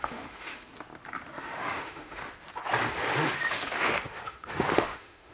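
Cardboard packaging rustling and scraping as a paint-by-numbers canvas is unpacked from its box and laid down, loudest in a long stretch of rustling in the middle and again shortly before the end.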